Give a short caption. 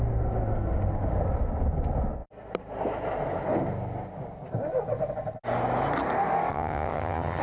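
Off-road 4x4 engines, including a UAZ-469, running hard through deep water and mud. The engine pitch drops and climbs again several times as the drivers rev against the load, and the sound breaks off abruptly a few times.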